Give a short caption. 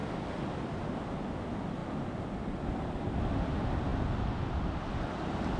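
Surf breaking and washing up a sandy beach.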